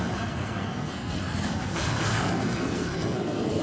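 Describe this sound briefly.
A double-stack intermodal freight train's container well cars rolling steadily past close by: a continuous rumble and clatter of steel wheels on the rails.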